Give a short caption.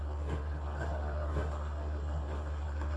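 Train locomotive running close by with a steady, deep drone.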